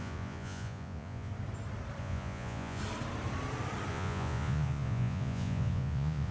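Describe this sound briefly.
Steady low rumble of road vehicles and the departing light-rail train.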